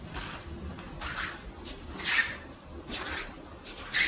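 A person exercising, with short swishing sounds about once a second. The loudest comes a little past two seconds.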